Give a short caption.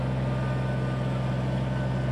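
Kubota BX2370 compact tractor's three-cylinder diesel running as the tractor drives and grades gravel with its front loader. The engine note steps up and down several times, with a fainter whine rising and falling above it.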